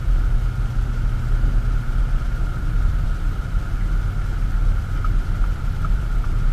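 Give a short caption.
Audi SQ7's 4.0 TDI V8 diesel and road noise heard from inside the cabin as the SUV slows down from motorway speed: a steady low rumble.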